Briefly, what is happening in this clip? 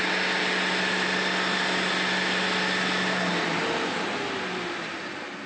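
A machine's motor running with a steady, loud hum.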